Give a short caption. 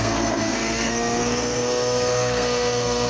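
Nitro-engined RC helicopter flying aerobatics, its engine and rotor head whining steadily.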